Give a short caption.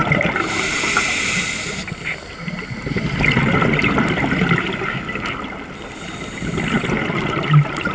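Scuba diver breathing through a regulator underwater. Short hissing inhalations alternate with longer bubbling, gurgling exhalations, over several breaths.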